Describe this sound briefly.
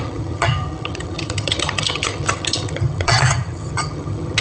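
Rapid taps of a measuring cup knocking packed brown sugar out against a stainless steel mixing bowl.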